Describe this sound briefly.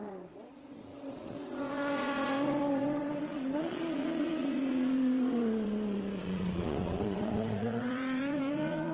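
Datsun S30 Z rally car's engine running loud under hard driving, its pitch climbing through the revs and dropping again many times as it accelerates, lifts and changes gear through a run of corners.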